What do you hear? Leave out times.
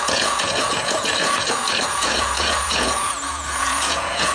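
Immersion hand blender running in a glass mason jar, whirring steadily as it purees a thick cilantro lime dressing, with many quick knocks.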